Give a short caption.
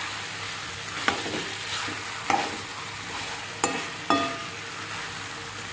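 Chicken pieces sizzling as they fry in thick masala in a metal pan, with a steel spoon scraping and knocking against the pan as they are stirred and turned.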